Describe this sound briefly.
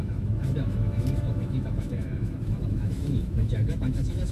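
Steady low road and engine rumble of a car being driven, heard from inside the cabin, with talk radio playing under it.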